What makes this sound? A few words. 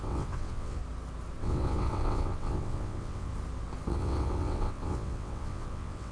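cat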